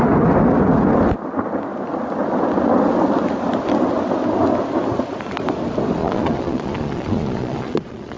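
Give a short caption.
Thunderstorm.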